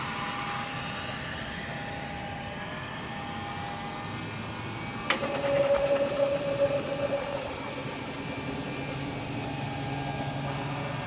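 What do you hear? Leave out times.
FM30C automatic-tool-change spindle on a 5-axis CNC machine, turning at 10,000 RPM and cutting metal: a loud steady whine with a fast fine rattle.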